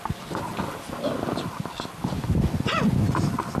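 Microphone handling noise: irregular knocks and rustling as hand-held microphones are lowered and picked up, with a few faint off-mic voices near the end.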